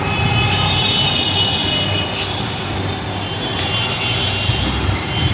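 A steady low mechanical hum with a faint high whine above it.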